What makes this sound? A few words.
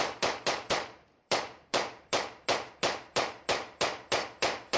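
pistol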